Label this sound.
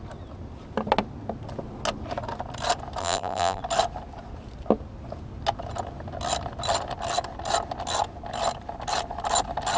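ratchet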